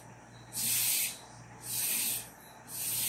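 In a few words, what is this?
blowing through straw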